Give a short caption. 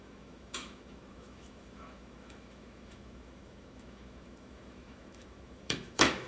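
A few sharp clicks and clacks of a metal ornament piece and tools handled on a craft table while the piece is bent back by hand.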